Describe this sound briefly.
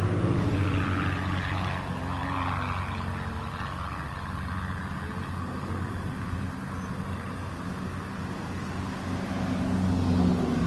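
A motorcycle engine idling steadily close by, while road traffic passes several times.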